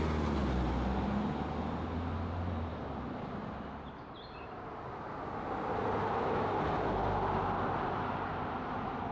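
Land Rover Defender SUV driving past on a paved road: engine hum and tyre noise rise and fall twice, once about half a second in and again, louder, near the end.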